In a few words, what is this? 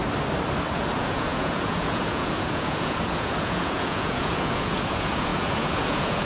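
noise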